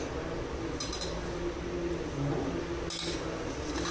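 Steel spoon clinking against kitchen containers while spooning salt into a bowl: a light clink about a second in and a sharper one a little after three seconds. A faint low hum runs underneath.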